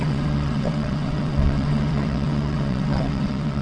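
Steady low electrical hum of a room appliance with faint background noise, and a soft low thump about one and a half seconds in; the squeaker is not pressed.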